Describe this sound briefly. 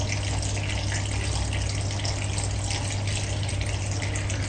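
Small tabletop water fountain running: a thin stream of water falling and splashing steadily into a shallow basin, with a steady low hum underneath.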